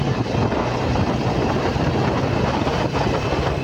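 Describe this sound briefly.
Road noise of a moving motorcycle: wind rushing over the phone microphone, mixed with the engine and passing traffic.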